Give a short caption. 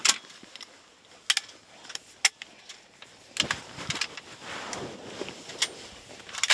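A shotgun's action being handled, a series of sharp, irregularly spaced metallic clicks and clacks.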